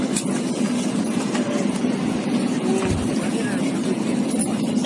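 Steady hum and hiss of an airliner cabin waiting for take-off, with faint murmur of passengers' voices. It cuts off suddenly near the end.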